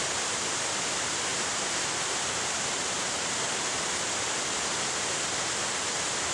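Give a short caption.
Loud steady roar of a waterfall, Florence Falls, pouring without a break.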